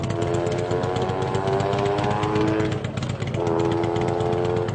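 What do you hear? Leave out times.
Motor vehicle engine running throughout, with rapid firing pulses.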